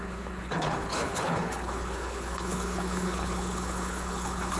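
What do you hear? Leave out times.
Garbage compactor truck's engine running steadily at idle.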